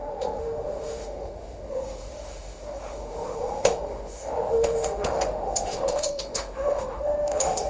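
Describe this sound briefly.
Large pit bull-type dog panting as it stands and moves about a small room.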